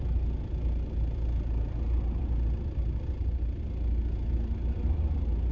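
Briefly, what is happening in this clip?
Low, steady rumble of a car driving in city traffic, heard from inside the cabin: engine and road noise.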